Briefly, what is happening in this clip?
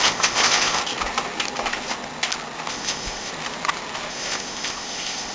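Scattered light clicks and knocks of handling and moving about, over a faint steady room hiss.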